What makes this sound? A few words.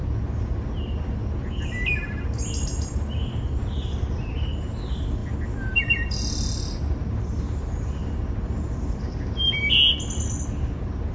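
bird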